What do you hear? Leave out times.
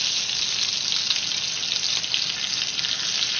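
Butter and oil sizzling steadily in a hot frying pan as browned ground-beef patties are lifted out with a spatula, with faint crackles.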